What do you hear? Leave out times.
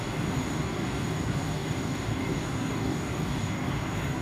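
Cabin noise of a Boeing 777-200LR taxiing, heard inside the cabin over the wing: its GE90 turbofans run steadily at low taxi power. The sound is an even, low hum with faint steady high-pitched whines above it.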